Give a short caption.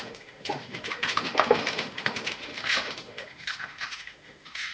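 Plastic exercise wheel spinning under a running sugar glider, making a fast, continuous clicking in spells, with short lulls where the running eases.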